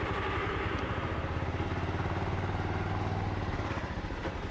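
A small vehicle engine running steadily with a fast, even pulse.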